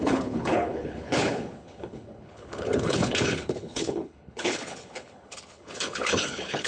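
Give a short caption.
Scrap metal, including lengths of metal tubing, being pulled out of a pickup truck bed and thrown down: repeated irregular clanging and crashing impacts, some in quick clusters.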